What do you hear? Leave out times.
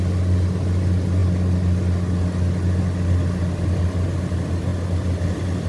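Rice combine harvester engine running steadily under load, a continuous low hum.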